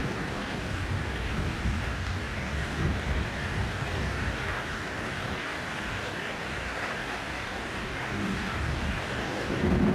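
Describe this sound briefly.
Thunderstorm: rain falling steadily.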